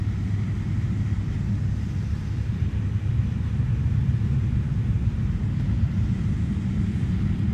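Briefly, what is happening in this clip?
Cabin noise of a Fokker 50 twin-turboprop airliner in flight on approach.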